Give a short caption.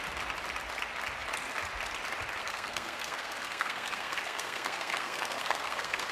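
Concert-hall audience applauding, a dense patter of many hands clapping that holds steady.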